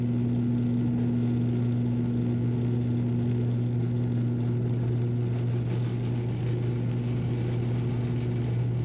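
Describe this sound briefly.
ATR 42 turboprop engine and propeller, heard from a cabin seat beside it: a loud, steady drone at takeoff power through the takeoff run and climb.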